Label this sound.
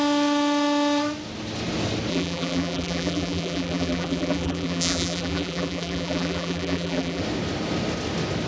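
train horn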